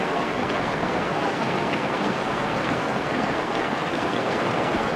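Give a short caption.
Clear, shallow stream flowing over stones below a small cascade: a steady, even rush of water.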